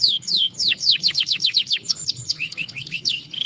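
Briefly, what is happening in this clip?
Domestic canary singing.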